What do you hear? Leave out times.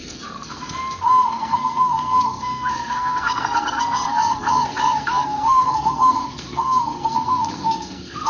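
Caged local zebra doves (perkutut) cooing: repeated phrases of rapid pulsed notes.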